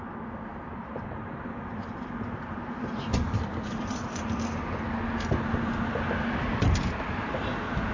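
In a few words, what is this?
boat gear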